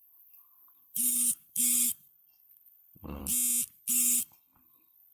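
Mobile phone's text-message alert: two short beeps, a brief low buzz, then two more identical short beeps, signalling an incoming SMS.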